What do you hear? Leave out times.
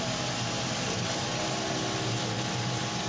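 Homemade CNC milling machine cutting a metal plate under flood coolant.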